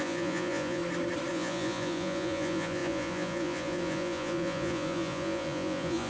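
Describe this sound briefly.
Corded handheld electric power tool running with a steady hum while it works against the wooden vase, cutting and rubbing the wood.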